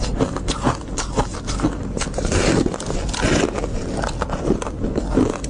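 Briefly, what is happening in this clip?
Close-up biting and chewing of soft freezer frost: a dense run of crisp crunches and crackles.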